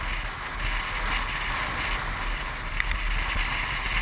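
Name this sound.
car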